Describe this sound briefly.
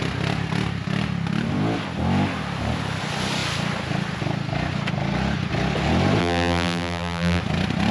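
Segway Snarler 570 ATV engine revving up and down as the quad crawls over rocks and mud, its pitch rising and falling with the throttle, with some clatter and scraping from the rocks under the tyres.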